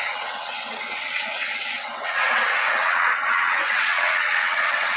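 Water spraying from a car-wash pressure hose onto a car's body and roof, a steady rush that grows louder about two seconds in.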